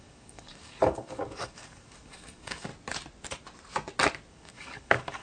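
Oracle cards being handled: an irregular string of short slaps and rustles as cards are shuffled and slid across the cloth, starting about a second in.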